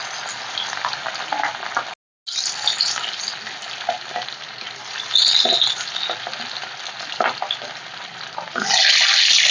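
Masala-coated fish pieces deep-frying in hot oil in a wok: a steady sizzle, with a few sharp clicks of metal tongs on the pan. Near the end the sizzling flares up loudly for about a second as another piece is lowered into the oil.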